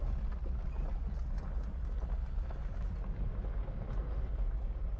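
Jeep rolling along a gravel road, a steady low rumble of engine and tyres with scattered small clicks of gravel under the wheels, heard from inside the cab with the window open.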